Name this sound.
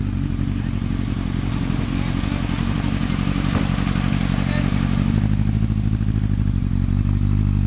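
car engine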